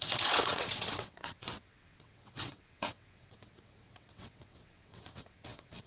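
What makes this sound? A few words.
foil wrapper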